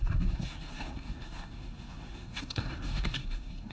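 Pokémon trading cards being handled in a stack: faint rustling and short clicks of card stock sliding against card. There is a small cluster of clicks about two and a half to three and a half seconds in.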